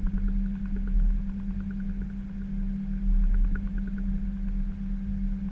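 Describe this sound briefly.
Steady drone inside an Airbus A320 cockpit as it taxis: a constant low hum with an uneven rumble beneath it.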